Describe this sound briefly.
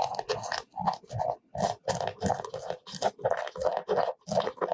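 Silicone-coated balloon whisk stirring thick egg-yolk batter in a glass bowl.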